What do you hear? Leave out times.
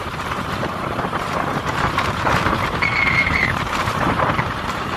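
Wind buffeting the microphone on a moving motorbike, over the steady running of small motorbike engines on a rough concrete path.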